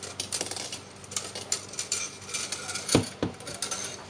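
Light metal clicks and clinks of coil springs and steel guide rods being handled while the springs are fitted onto a nail gun's striker assembly, with two louder knocks about three seconds in.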